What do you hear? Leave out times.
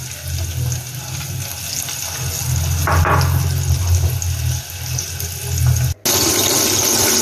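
Flour-coated chicken pieces deep-frying in hot oil: a faint sizzling hiss over a low hum.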